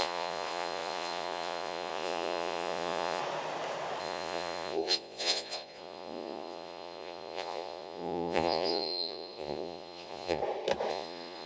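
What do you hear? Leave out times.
A single thump.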